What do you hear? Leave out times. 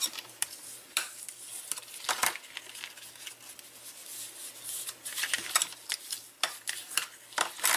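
Scored cardstock covered in aluminium foil tape being folded along its score lines and creased with a bone folder: irregular crinkling, crackling and scraping.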